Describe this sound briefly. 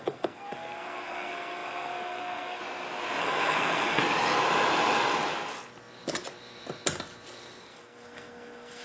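Small tool taps and scrapes on wood.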